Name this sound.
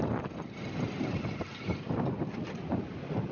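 vehicle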